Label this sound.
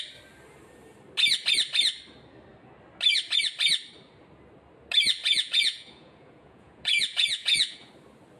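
parakeet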